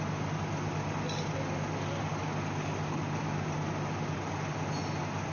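Diesel bus engine running with a steady low hum as a double-decker coach rolls slowly forward.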